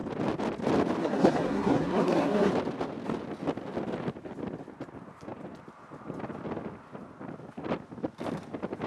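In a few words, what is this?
wind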